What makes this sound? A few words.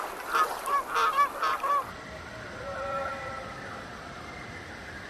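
geese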